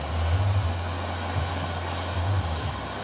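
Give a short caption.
Handheld gas blowtorch burning steadily, a continuous rushing flame noise with a low, wavering rumble.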